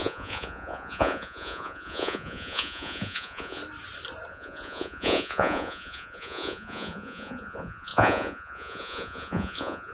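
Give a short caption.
Close-miked eating sounds.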